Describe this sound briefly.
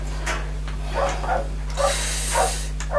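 Plastic wiring connectors and wires being handled and pulled inside a gas boiler's casing.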